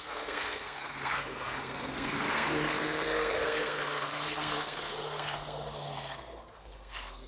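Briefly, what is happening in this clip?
Lima OO-gauge Class 117 diesel multiple unit model running on garden track.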